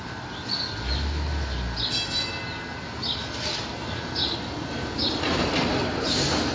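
TTC CLRV streetcar rolling slowly around the curved track: a low rumble about half a second in, then a rising rush of wheel-on-rail noise with a brief high squeal near the end. Short high chirps repeat about once a second throughout.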